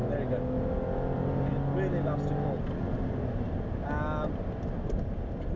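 Honda Legend's 2.7-litre C27A V6 engine and road noise heard from inside the cabin while driving. A steady engine note fades about three seconds in, leaving the road noise.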